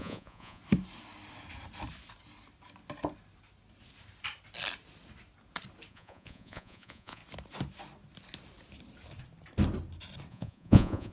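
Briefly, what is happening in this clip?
Cardboard Samsung Galaxy S8+ retail box being handled and opened by hand: paper rubbing and scraping, a seal tab peeled and torn, and the inner box slid out of its sleeve.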